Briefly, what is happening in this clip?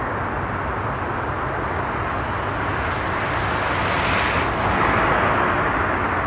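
Road traffic ambience.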